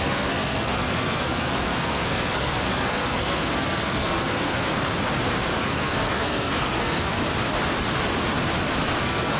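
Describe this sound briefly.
Cascading stream in flood from storm rain: a loud, steady, unbroken rush of water falling over the cascades.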